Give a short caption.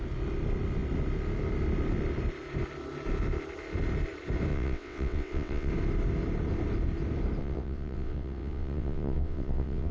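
Wind buffeting the microphone of a phone filming from a moving two-wheeler, over the steady rumble of the bike and its tyres on the road.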